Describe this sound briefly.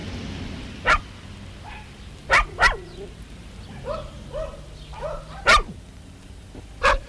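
A dog barking: about seven short, sharp barks, single and in quick pairs.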